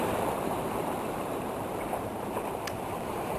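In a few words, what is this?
sea waves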